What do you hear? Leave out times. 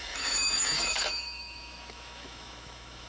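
Early-style telephone bell ringing.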